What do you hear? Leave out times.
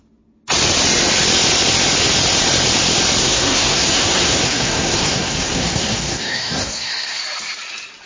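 Impact wrench with a 30 mm socket hammering loose the front axle nut of a 2001 Toyota Celica. A short burst comes first.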